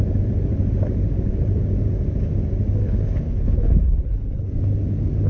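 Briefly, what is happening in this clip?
Steady low engine rumble, an even hum that does not rise or fall, with a few faint ticks over it.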